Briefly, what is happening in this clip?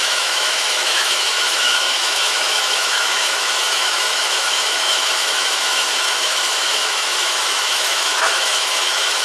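Grooming shears snipping through a poodle's curly coat, faint crisp snips and a few small clicks over a steady hiss with a faint whine.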